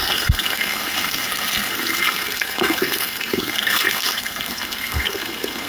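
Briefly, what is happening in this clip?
Shallow water trickling steadily over gravel and stones, with scattered sharp knocks and scrapes of rocks being set in place by hand, about seven of them.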